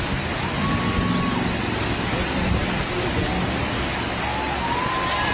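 Rushing whitewater of a river rapid with wind buffeting the microphone, a steady low rumble. A faint, brief high tone sounds about half a second in.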